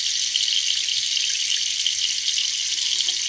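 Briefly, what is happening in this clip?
Kitchen faucet running a steady stream into a sink, the water splashing over hands and raw meat being rinsed under it.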